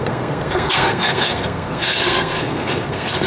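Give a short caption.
A few short, irregular rubbing strokes against the plastic hull of a model ship during weathering, about six in all, over a quiet room.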